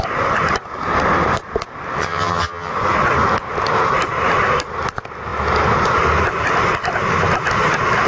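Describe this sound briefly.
Heavy rain pattering hard and unevenly, with frequent sudden dips in loudness.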